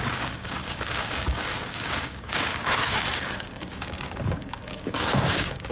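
Rustling and crinkling of hands handling a pair of leather shoes on a display stand, turning them and lifting them off, with louder rustles about two and a half seconds in and again near the end.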